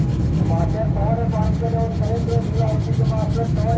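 Steady rubbing and rasping of a wooden knife handle being shaped by hand with a file. A wavering pitched sound runs over it throughout.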